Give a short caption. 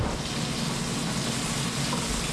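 Burger patties sizzling steadily in a frying pan on the stove.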